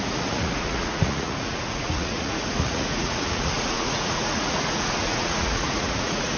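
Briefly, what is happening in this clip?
Steady rushing of river water pouring through an arched opening and splashing over rocks.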